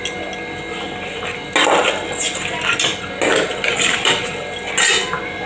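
Metal spatula scraping and clanking against a metal bowl and kadai while fried chhana pieces are pushed out of the bowl into the curry. The clatter starts about one and a half seconds in with a sharp knock, and the loudest clanks come near the end.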